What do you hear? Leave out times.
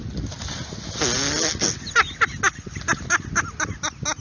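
A dog splashing as it runs and wades through shallow floodwater.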